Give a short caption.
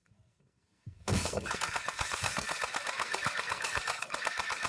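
Airsoft gun firing full auto.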